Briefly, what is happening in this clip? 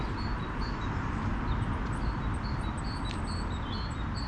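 Small songbirds chirping and singing, many short high calls in quick runs throughout, over a steady background rumble of outdoor noise.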